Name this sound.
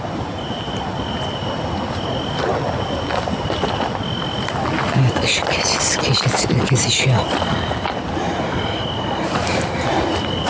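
footsteps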